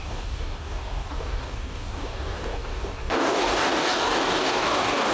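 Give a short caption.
Mountain river rushing steadily, with a low rumble underneath and a few isolated sharp clicks.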